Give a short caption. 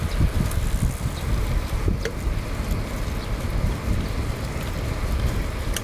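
Rushing wind and rolling noise on a chest-mounted GoPro during a bicycle ride, with the constant small clicks of the bike's chain lock rattling.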